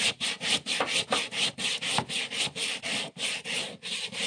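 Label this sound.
angle grinder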